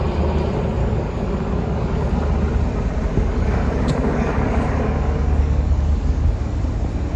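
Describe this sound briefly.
Steady outdoor background noise: a low rumble with a soft hiss above it and no distinct events.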